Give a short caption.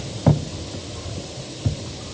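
Handling knocks and bumps as a doll is moved about close to the microphone: a few scattered knocks.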